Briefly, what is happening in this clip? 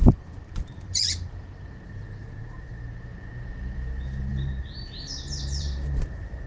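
Female yellow-bellied seedeater (papa-capim) calls.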